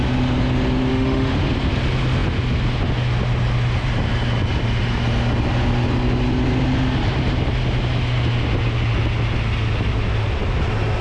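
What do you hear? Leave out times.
Kawasaki Versys 1000 SE's inline-four engine running under load in fifth gear at road speed, its note rising and falling a few times as the throttle is rolled on and off through the bends, over a steady rush of wind.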